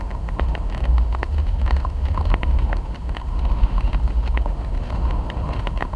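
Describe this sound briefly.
Wind rumbling on an action camera's microphone during a downhill ski run, with skis scraping over snow and many small, irregular clicks.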